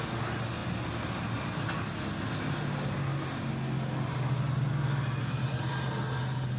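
Arc welding on a car's exhaust pipe near the silencer: a steady low hum under a continuous hiss, the hum growing stronger about two and a half seconds in.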